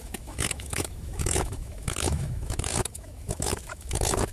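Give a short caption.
Hammer driving nails into the plywood panels of a small speaker box.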